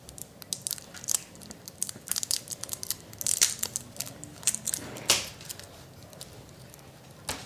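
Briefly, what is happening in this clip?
The wrapping on a 40-card Pokémon deck being torn and crinkled open by hand.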